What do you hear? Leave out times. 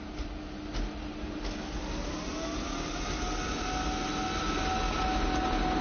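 SNCF BB 7200 electric locomotive hauling a Talgo train as it pulls out past the platform: a low rumble that grows louder.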